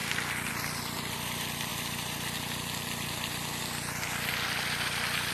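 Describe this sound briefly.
Water jet hissing and spattering out of the open end of a pipe fed by a 6.5 hp motor pump through 90 m of rigid plastic pipe.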